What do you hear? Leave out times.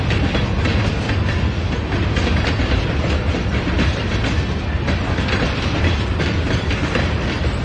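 Freight train of covered hopper cars rolling steadily past, with a continuous rumble and light clicking of the wheels on the rails.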